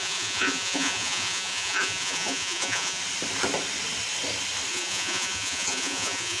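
Spine gourd pieces frying in a kadai with masala, sizzling steadily while a metal spatula stirs them over. The spatula clicks and scrapes against the pan a few times, loudest about one and a half seconds in.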